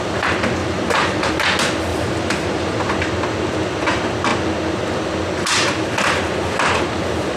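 Polymer EcoStud studs being worked into their snap-together track: an irregular string of sharp clacks and clicks as the stud knocks against and snaps into the track, the loudest about five and a half seconds in.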